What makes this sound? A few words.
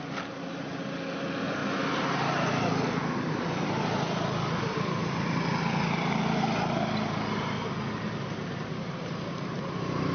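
motorcycle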